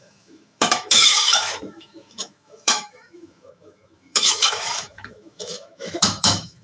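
Metal slotted spoon scraping and clinking against a metal pressure-cooker pot while boiled spaghetti is tossed and mixed with chicken masala, in about five bursts with short pauses between.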